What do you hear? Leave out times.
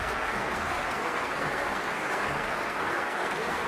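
Concert audience applauding, a dense, steady clapping that holds at the same level throughout.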